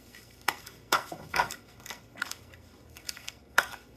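Shredded mango salad tossed by gloved hands in a glass bowl: wet crunching and rustling of the shreds and plastic gloves, with a few sharp knocks against the bowl.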